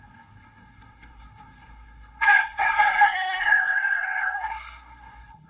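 A rooster crows once, starting about two and a half seconds in: a short first note, then a long held note that fades away.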